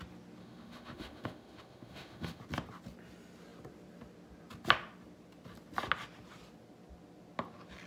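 Kitchen knife slicing through raw butternut squash and knocking on a plastic cutting board in irregular strokes, the loudest about four and a half seconds in.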